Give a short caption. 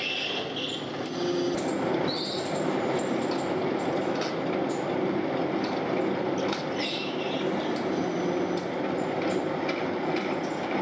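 Drill press running and drilling into metal motorcycle sprocket blanks: a steady machine noise with short high squeals of the bit cutting the metal a few times, and scattered light clicks.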